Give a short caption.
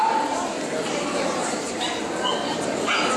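Dogs yapping in short, high-pitched yips again and again, over a steady murmur of voices in a large hall.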